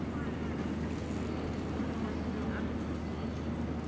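Busy city-centre street ambience: a steady, even background of urban rumble with the indistinct voices of passers-by.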